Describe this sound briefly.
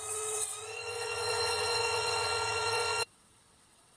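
Air-powered pencil die grinder running at high speed with a whine, its pitch dipping and recovering again and again as the grinding point is fed into the spinning spindle register of a Sherline micro lathe to grind out chuck runout.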